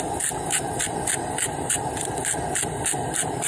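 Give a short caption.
Seafood broth simmering in a cast iron skillet on a propane camp stove burner, a steady hiss.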